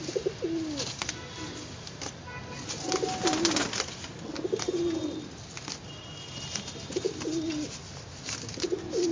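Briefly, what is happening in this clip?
Domestic pigeons cooing.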